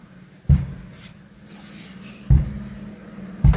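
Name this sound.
clothes iron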